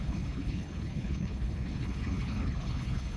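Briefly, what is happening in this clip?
Freight train rolling past: a steady low rumble of railcars on the rails, with a couple of brief faint wheel squeals.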